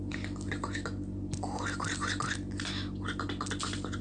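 Soft whispering with many small clicks, over a steady low hum.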